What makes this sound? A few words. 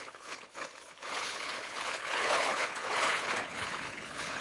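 tarp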